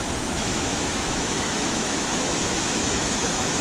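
White-water river rapids rushing over rocks, a steady even roar of water.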